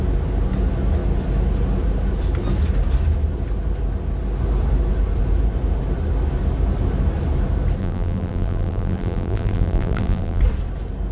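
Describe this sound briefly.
City bus in motion, heard from inside the cabin: a steady low engine and road rumble with a few brief rattles and knocks.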